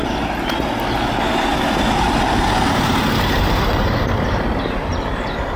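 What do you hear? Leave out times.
A car driving past.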